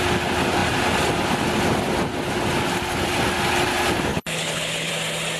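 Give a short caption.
Tracked half-feed combine harvester running while harvesting paddy: a steady engine drone with the hum of the machinery.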